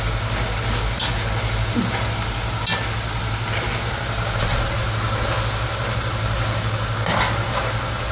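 Metal spoon stirring a thick pot of beans and spinach, knocking sharply against the pot about five times, over a steady low hum.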